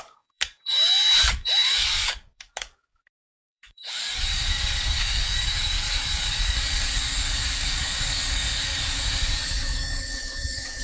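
Cordless drill spun in a few short trigger bursts, then running steadily for about six seconds as the bit cuts through the aluminium V-slot extrusion. Its whine drops slightly and grows a little quieter near the end.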